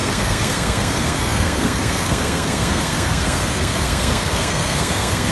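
Muddy floodwater rushing through a stone channel in a steady rush of noise.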